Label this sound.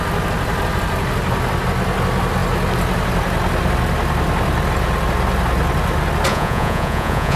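bulldozer engine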